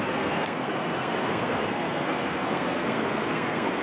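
Steady rushing of a whitewater river over rapids, an even roar without pauses, with a few faint ticks over it.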